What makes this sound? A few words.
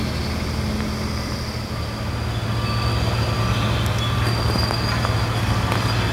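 engine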